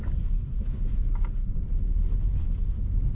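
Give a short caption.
Car driving: a steady low rumble of road and engine noise, with a few faint clicks.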